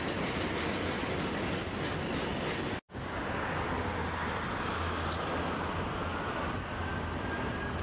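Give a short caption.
Canadien National double-stack container train rolling past with a steady rumble of wheels and cars.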